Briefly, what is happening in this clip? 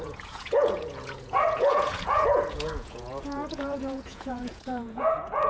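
Mostly a person talking in short phrases, partly in Bosnian, with a dog's sounds now and then among the speech.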